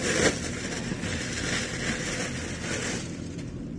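Clear plastic packaging bag crinkling and rustling as it is opened by hand and a T-shirt is pulled out, for about three seconds, then dying down to faint handling.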